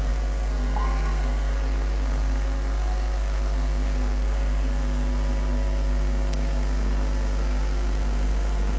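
Steady electrical mains hum with a faint high-pitched whine, the background noise of the recording chain, at a moderate level. There is a faint short chirp about half a second in and a single faint tick a little past the middle.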